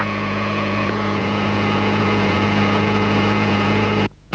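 Steady cockpit noise of a Tu-22 bomber: a constant hum and hiss with a low drone, which cuts out for a split second near the end.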